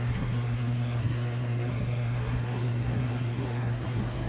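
Indoor supermarket background noise: a steady low hum under a constant wash of room noise.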